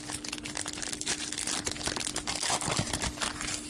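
Foil wrapper of a trading-card pack being torn open and crinkled by hand: a dense, irregular run of sharp crackles.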